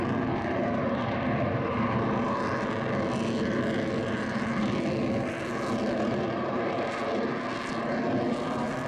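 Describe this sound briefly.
Lockheed Martin F-22 Raptor's twin Pratt & Whitney F119 afterburning turbofans, loud and steady in flight, with an engine tone that slowly shifts.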